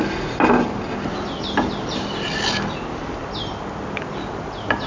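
Wooden broomstick shaft and PVC pipe roller being handled and fitted into the holes of a wooden side board: a few sharp wooden knocks, with a little rubbing between them.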